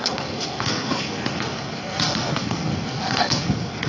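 Basketball hitting and bouncing on an outdoor asphalt court: a few separate sharp bangs, the loudest about two seconds in.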